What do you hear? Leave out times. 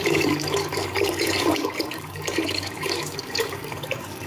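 Lassi (thinned yogurt) poured in a steady stream into a clay pot of thick masala, splashing and gurgling as it lands.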